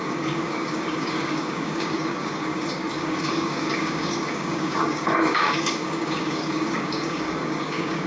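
Food frying in a pan, sizzling steadily with faint crackles. A short clatter, the loudest sound, comes a little past halfway.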